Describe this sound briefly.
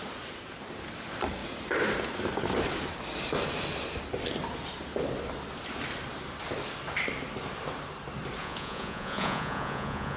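Irregular footsteps and small knocks on a hard floor as someone walks slowly through an empty room.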